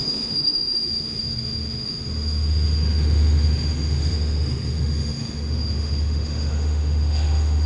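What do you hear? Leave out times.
Express passenger train rolling into the station and braking.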